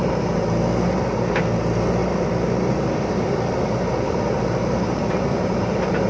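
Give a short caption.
JCB ecoXcellence backhoe loader's diesel engine running steadily under working load while the backhoe bucket digs into a stony hillside. A few sharp knocks of the bucket working the rock stand out above it.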